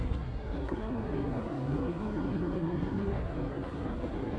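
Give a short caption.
Steady wind noise on the microphone, with the wash of the sea beneath it.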